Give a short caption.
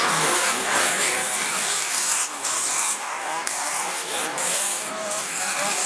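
Several radio-controlled off-road trucks racing on a dirt track, their motors whining and repeatedly rising and falling in pitch as they speed up and slow down through the turns.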